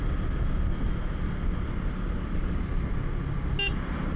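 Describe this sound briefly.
KTM Duke motorcycle riding along a road: steady engine and road rumble.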